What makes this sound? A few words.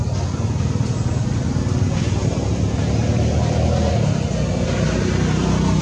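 vehicle engine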